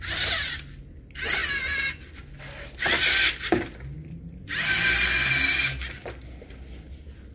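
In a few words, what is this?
servo motor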